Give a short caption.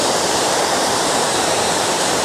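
Steady rushing of a waterfall: an even, unbroken noise of falling water.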